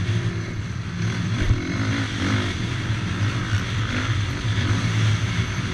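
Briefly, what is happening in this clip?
Racing quad's engine heard on board, revving up and down continuously as it is ridden hard around a dirt motocross track.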